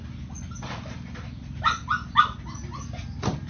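Puppy whimpering: a quick run of about four short, high cries about one and a half seconds in, followed a little later by a single knock.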